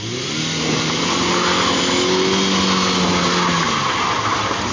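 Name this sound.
car engine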